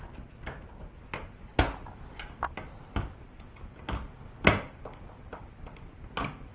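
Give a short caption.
Irregular clicks, knocks and rattles of an LCD monitor panel being taken apart by hand: its sheet-metal backlight frame and plastic parts are worked loose and handled.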